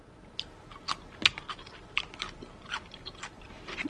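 A person chewing crunchy food close to the microphone: a string of irregular crunches and clicks.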